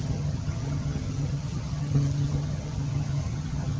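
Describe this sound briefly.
Steady low rumble of background noise.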